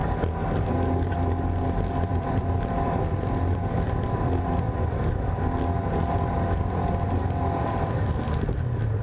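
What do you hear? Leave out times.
Off-road side-by-side's engine running steadily as the vehicle drives a dirt trail at an even pace, with a steady higher whine riding over the engine drone.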